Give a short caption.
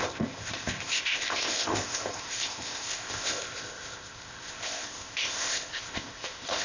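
Kittens scampering and wrestling on sheets of cardboard: irregular scratching, scrabbling and rustling of paws and claws on the cardboard, in clusters with short lulls between.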